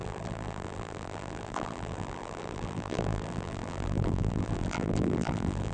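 Wind buffeting the microphone, with a few sharp clicks and knocks: one heavier knock about three seconds in and a quick run of clicks a couple of seconds later.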